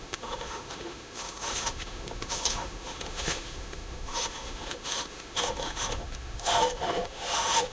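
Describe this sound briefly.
A long wooden log scraping and rubbing as it is dragged and handled, mixed with footsteps rustling through dry fallen leaves, in short irregular bursts.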